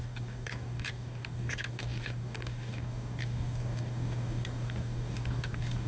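Plastic LEGO combination-lock wheels and bricks clicking lightly as they are turned and shifted by hand to line up, in irregular clicks about two a second, over a steady low hum.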